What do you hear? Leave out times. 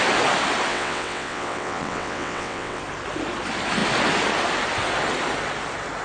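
Ocean surf.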